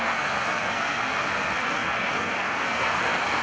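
Steady roar of traffic on a multi-lane motorway, cars and trucks running past.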